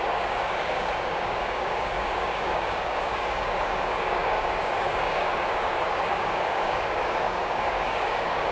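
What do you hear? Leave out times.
SEPTA Broad Street Line subway car running at speed through a tunnel, heard from inside at the door.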